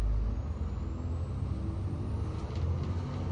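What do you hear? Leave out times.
Alexander Dennis Enviro400 double-decker bus's diesel engine idling at a stop, heard from inside on the upper deck.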